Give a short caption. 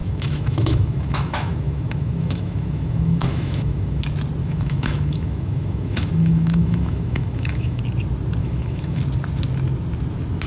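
Thin shards of dry soap snapping and crunching between fingers, with soft rustling of loose shavings and scattered sharp cracks.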